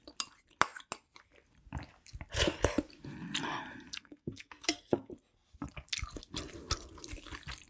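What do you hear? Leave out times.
Close-miked chewing of kimchi stew with rice and ramen noodles, wet mouth sounds and small clicks, with a few louder slurps and spoon-on-bowl clinks.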